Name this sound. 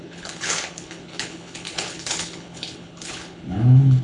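card pack wrapper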